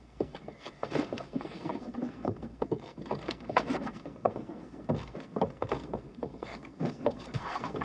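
Footsteps and irregular knocks and thuds on wooden boards, a steady string of short clicks and clatter.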